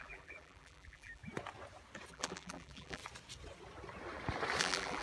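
Dry reed stems rustling and crackling as they are pushed aside, with a run of sharp irregular clicks and snaps, the loudest a bit more than three quarters of the way through.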